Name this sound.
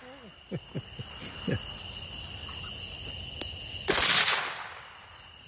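rifle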